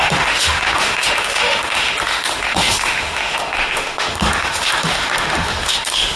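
Arena crowd noise, a murmur of voices with some scattered applause after a point. Sharp clicks of the table tennis ball against bats and table cut through it, most of them in the second half as the next rally gets going.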